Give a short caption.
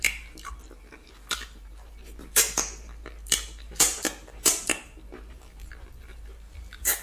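Close-miked eating sounds: wet mouth smacks and slurps as fufu with slippery ogbono and okra soup is eaten by hand.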